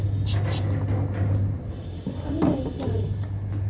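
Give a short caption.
Small plastic toy kitchen pieces clicking and knocking together as they are handled.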